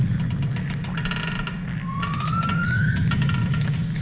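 Designed alien-forest soundscape: a steady low rumble under scattered clicks and ticks, with a single rising whistling tone about two seconds in that lasts about a second.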